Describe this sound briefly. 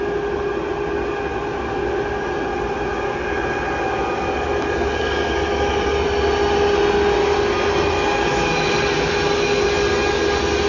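Approaching freight train led by CN's GE ET44AC and ES44AC diesel locomotives, growing steadily louder, with a steady high whine over the train noise.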